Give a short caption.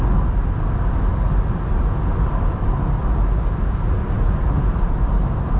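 Steady driving noise of a Mazda MX-5 NC at a calm, even cruise, heard from the driver's seat: its 1.8-litre four-cylinder petrol engine running smoothly under steady tyre and wind noise, with no gear changes or revving.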